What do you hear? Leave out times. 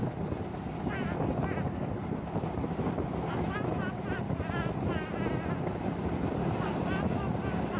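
Steady rumble of a moving vehicle, with wind buffeting the microphone.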